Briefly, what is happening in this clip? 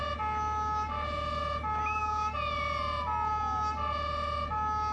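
Two-tone siren of a historic fire engine, alternating steadily between a high and a low note.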